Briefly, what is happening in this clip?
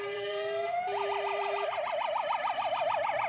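Fire engine sirens passing close by.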